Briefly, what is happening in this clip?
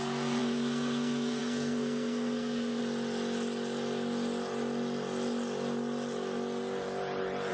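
A car engine held at high revs through a long burnout, the rear tyres spinning on the pavement. The pitch stays nearly level.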